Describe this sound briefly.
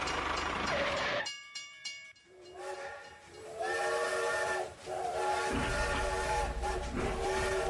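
Toy tractor's engine running steadily.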